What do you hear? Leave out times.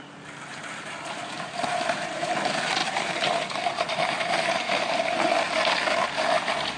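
Skateboard wheels rolling on a concrete sidewalk under a bulldog rider.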